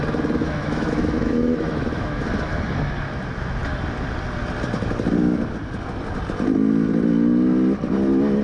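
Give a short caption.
KTM 300 TPI two-stroke enduro motorcycle heard from the rider's onboard camera, running with the throttle opening and closing.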